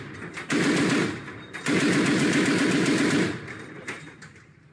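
M2 Browning .50-calibre heavy machine gun firing in bursts of rapid automatic fire. A short burst comes about a second in, and a longer one of about a second and a half follows. The echo fades away near the end.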